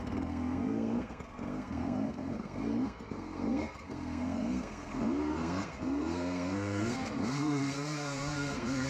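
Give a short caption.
Enduro motorcycle engine revving up and down as it is ridden hard off-road.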